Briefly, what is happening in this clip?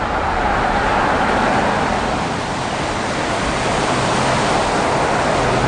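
Cars passing one after another on a wet road, each a swell of tyre hiss that rises and fades away.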